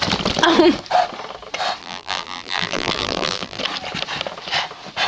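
Boston terrier's play noises and breath sounds in short, irregular bursts while tugging at a toy held in a hand.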